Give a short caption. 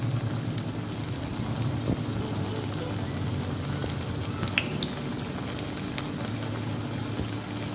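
Pigeon pea (toor dana) patties deep-frying in hot oil in a kadai: a steady sizzle with scattered sharp pops and crackles.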